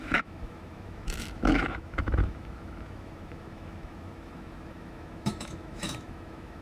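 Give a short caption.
Kitchen knife cutting soft tofu into cubes on a plastic cutting board.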